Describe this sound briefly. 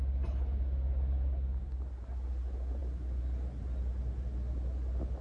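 RiverCat catamaran ferry's diesel engines running with a steady low drone, heard from the open deck as the ferry moves off.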